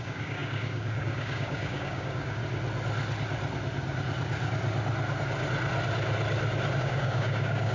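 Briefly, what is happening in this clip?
Engines of two GE C30 diesel-electric locomotives rumbling steadily and growing louder as the freight train approaches.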